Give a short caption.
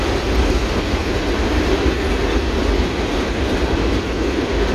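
Covered hopper cars of a freight train rolling across a steel deck trestle: a steady rumble and rattle of wheels on the bridge.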